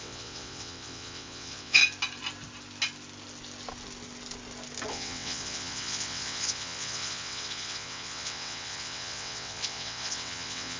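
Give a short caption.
Pancake batter frying in a pan on a gas stove, with a steady sizzle.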